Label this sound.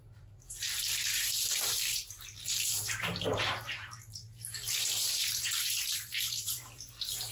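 pouring water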